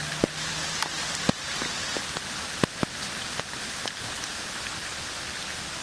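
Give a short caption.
Steady rain falling on open creek water.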